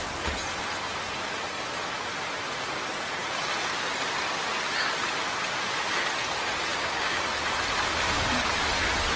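Heavy rain falling steadily, an even hiss of drops hitting the ground.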